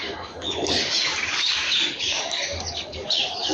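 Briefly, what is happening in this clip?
House sparrows chirping, many short overlapping chirps in a continuous chatter.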